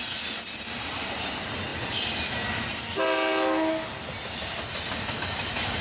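Double-stack intermodal freight cars rolling past with a steady rumble of wheels on rail and a thin, high wheel squeal. About two and a half seconds in comes one short horn blast, a chord of several tones lasting under a second.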